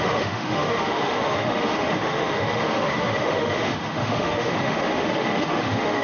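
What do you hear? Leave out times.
Rail-mounted golf cart running along railway track: a steady rolling rattle of its wheels on the rails.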